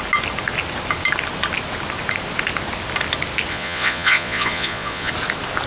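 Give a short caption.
Ragdoll cat crunching dry kibble from a stainless steel bowl: clusters of sharp crunches and clinks of kibble and teeth against the metal.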